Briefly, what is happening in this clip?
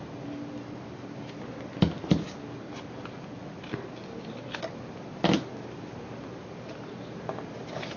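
Scissors cutting paper: a handful of scattered sharp snips and clicks.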